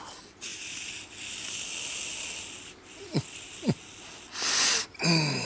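Aerosol can of whipped cream sprayed straight into the mouth: one long hiss, a pause, then a second short hiss. A man's low voice follows near the end.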